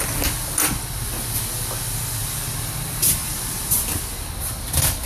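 A few short clicks and knocks as an RV's bathroom door and its frosted sliding shower door are handled, over a steady low hum.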